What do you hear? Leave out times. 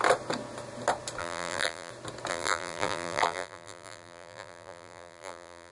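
Plastic bottom access cover of a Lenovo G770 laptop being pressed into place, with a series of sharp, irregular clicks and taps as its edges and clips seat against the case.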